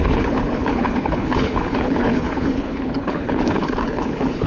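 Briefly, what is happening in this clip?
Full-suspension e-mountain bike riding fast down a dirt trail: knobby tyres rumbling and crunching over the ground, with wind on the microphone and knocks and rattles from the bike over bumps.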